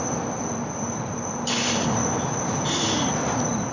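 Crickets chirring steadily in one high, even tone. A short burst of hiss comes about two seconds in and a softer one about a second later.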